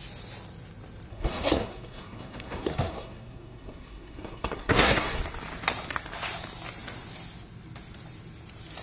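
Devon Rex kitten's paws scampering and scrabbling on a wooden floor as it dashes and pounces. The sound comes in a few short rushes, the loudest about four and a half seconds in.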